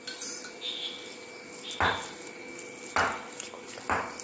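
A spoon mixing thick mashed-potato filling in a glass bowl, with soft scraping and three sharp knocks of the spoon on the bowl, about a second apart, in the second half.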